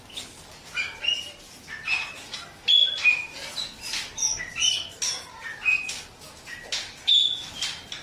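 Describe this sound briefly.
Small cage birds, finches and canaries, calling: a scattered run of short, sharp chirps, with a few louder single calls standing out.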